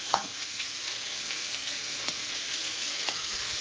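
Onions frying in hot oil in a pan, a steady sizzle, with one short knock about a third of a second in.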